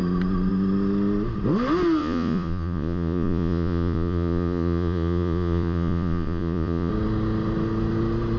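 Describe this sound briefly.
Sport motorcycle engine running as heard from the rider's position, its revs rising and falling a few times.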